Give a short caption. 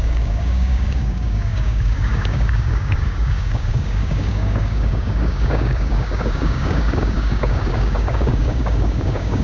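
Wind blasting the camera microphone during a high-speed downhill run, a heavy steady low rumble with a constant crackle from the road.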